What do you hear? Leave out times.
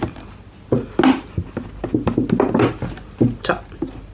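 Empty plastic soda bottle being handled and marked.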